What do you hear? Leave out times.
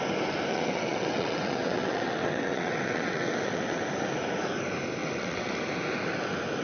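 Handheld MAPP gas torch burning with a steady, loud hiss of flame.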